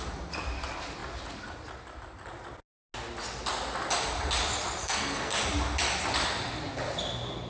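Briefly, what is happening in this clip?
Table tennis ball being struck back and forth in a rally.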